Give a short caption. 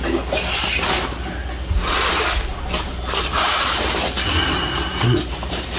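Rustling of a baby bouncer's fabric seat cover and paper tags being handled.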